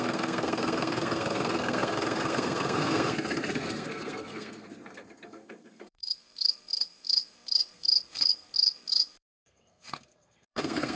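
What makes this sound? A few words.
tractor engine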